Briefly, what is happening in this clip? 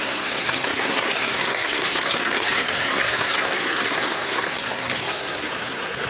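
Small mountain stream running over stones, a steady rush of water.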